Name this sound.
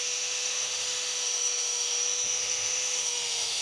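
angle grinder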